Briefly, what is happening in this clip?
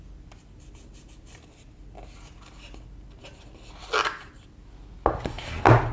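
Paper and cardboard packaging handled up close: pages and card rustling, with sharp taps as pieces are set down or pressed.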